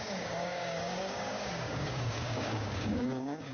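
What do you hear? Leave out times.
Ford Escort Mk2 rally car at full throttle on a loose gravel and mud forest track.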